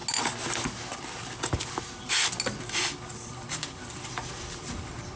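Leather lace being drawn through the lacing holes of a baseball glove's web: a few short scraping pulls, the loudest just after the start and about two and a half seconds in, with small clicks and taps of handling between them.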